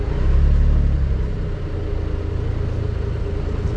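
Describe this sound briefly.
Two sharp knocks.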